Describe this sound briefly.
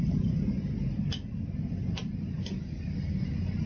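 A steady low mechanical rumble, like a running engine.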